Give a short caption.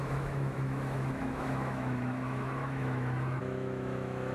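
Off-road SUV engines held at high revs as the tyres spin in deep mud: a Toyota 4Runner first.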